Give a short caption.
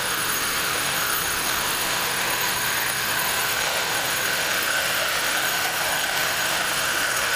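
Vibratory bowl feeder running: a steady hum under a dense, even metallic rattle of the metal rods shaking along its spiral track.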